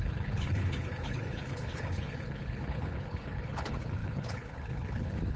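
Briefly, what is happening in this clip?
Mahindra Max 26 compact tractor's diesel engine running steadily while its front loader works and the tractor backs away.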